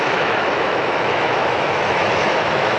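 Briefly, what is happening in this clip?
Jet engines of an Airbus A320-214 (CFM56-5B turbofans) running at taxi idle.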